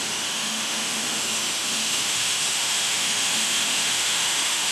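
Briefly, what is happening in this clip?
KATO model Pennsylvania Railroad GG1 electric locomotive and its passenger cars running on track.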